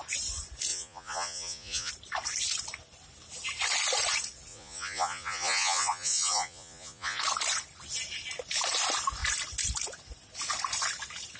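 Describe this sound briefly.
The nail assembly of a nail weeder on a bamboo handle, dragged back and forth through muddy shallow water between transplanted rice rows. It sloshes and splashes in irregular strokes as it churns the mud to uproot young weeds.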